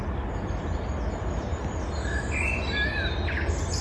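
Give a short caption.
Songbirds chirping and calling in short scattered phrases over a steady low rumble.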